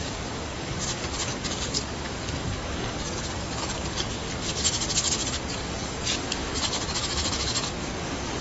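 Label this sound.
sanding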